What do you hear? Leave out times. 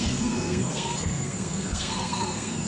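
Tropical garden ambience.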